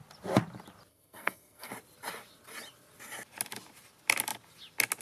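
Plastic clicks and knocks from a cordless chainsaw's sprocket cover being seated and its red locking knob turned by hand, with a quick run of clicks near the end.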